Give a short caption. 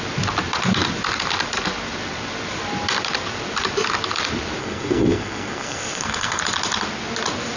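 Computer keyboard being typed on, quiet key clicks coming in short quick runs with pauses between them.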